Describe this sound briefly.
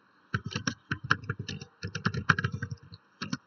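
Typing on a computer keyboard: quick runs of key clicks in bursts.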